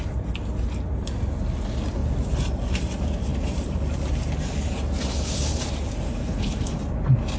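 A man chewing a mouthful of bacon burger with his mouth closed, faint soft crunching and mouth sounds over a steady low car-cabin rumble. A brief low hum of his voice about seven seconds in.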